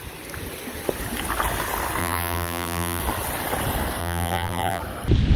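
Floodwater draining into a cleared street storm drain, a steady rush of water. About five seconds in, loud wind buffeting on the microphone suddenly takes over.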